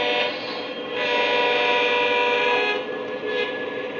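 The Lionel Legacy model Fairbanks-Morse Trainmaster diesel's onboard sound system blowing its air horn in long, steady blasts, with a short break about a second in and a softer stretch near the end.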